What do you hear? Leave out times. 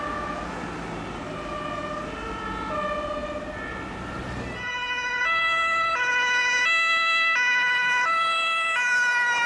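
German fire-brigade two-tone sirens (Martinshorn) alternating between two pitches, with traffic engine noise beneath.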